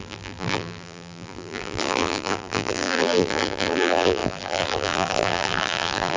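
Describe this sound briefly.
Glossy slime being squished and stretched by hand.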